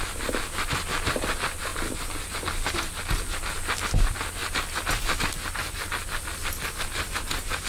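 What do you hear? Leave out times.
Fingers and a wire scalp massager rubbing through a mannequin's wig hair close to the microphone: a continuous dense crackling and rustling, with an occasional louder knock.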